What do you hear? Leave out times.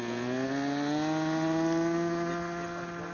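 Engine of a Baby Cub mk2 radio-controlled model plane throttling up for its takeoff run.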